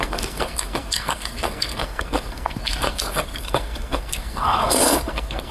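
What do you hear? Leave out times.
Close-miked eating of wide sesame-paste noodles (mianpi): a steady run of small wet chewing and mouth clicks.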